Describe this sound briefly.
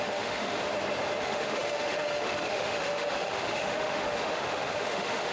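BNSF freight train rolling past.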